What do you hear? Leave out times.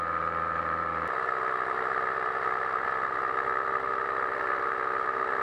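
Powered paraglider's engine and propeller running steadily in flight, a continuous drone.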